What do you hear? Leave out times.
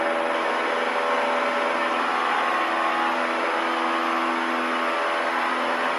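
Cessna 172's piston engine and propeller running steadily at takeoff power during the takeoff roll of a touch and go, after flaps up and carb heat in.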